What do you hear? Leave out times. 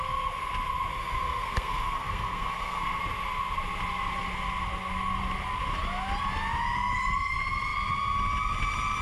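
Fire engine siren wailing.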